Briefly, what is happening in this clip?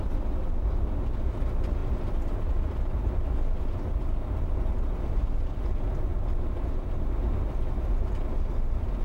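In-cab noise of a Volvo 730 semi tractor cruising at highway speed: a steady, deep drone from its D13 diesel engine and drivetrain, mixed with road and wind noise.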